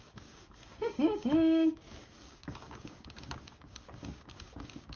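Clothes iron sliding and pressing over paper on a towel, giving a run of light, irregular clicks and rubs. A short wordless hum from a woman's voice comes about a second in.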